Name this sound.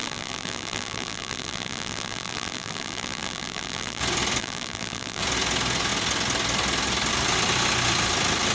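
truck engine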